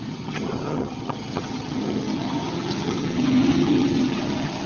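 A motor vehicle's engine running at a steady pitch, growing louder to a peak about two-thirds of the way through and then fading as it passes by, with a few faint clicks early on.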